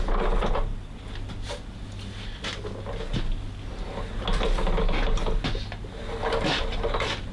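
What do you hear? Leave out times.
Irregular clattering and knocking in several separate bouts.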